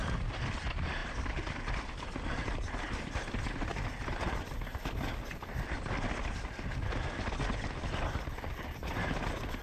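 Downhill mountain bike descending a rough, wet trail, heard from a GoPro on the bike or rider: steady wind rumble and tyre noise with frequent knocks and rattles from the bike.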